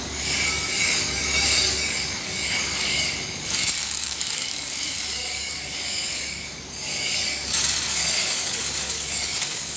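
OTC welding robot's MIG arc crackling and sizzling as it lays short welds on steel posts, in runs broken by brief pauses about three and a half and six and a half seconds in, over a steady low hum.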